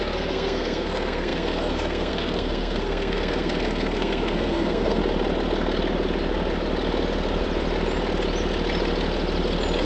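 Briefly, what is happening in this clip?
Diesel train engine growing steadily louder as it approaches, with small birds chirping throughout.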